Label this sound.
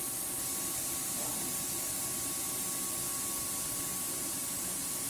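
CNC mill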